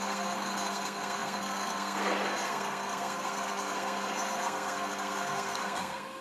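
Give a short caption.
Kasto PBA 320/460 AV automatic horizontal bandsaw running, a steady machine hum with several fixed tones.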